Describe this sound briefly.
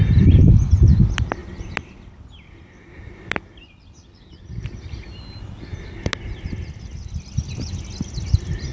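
Many birds chirping and trilling around a pond, with some longer buzzy trills among the short calls.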